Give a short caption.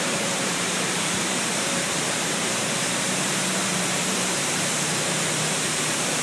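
Hangar foam fire-suppression system discharging: foam solution spraying from the floor grate nozzles with a steady rushing hiss and a faint low hum underneath.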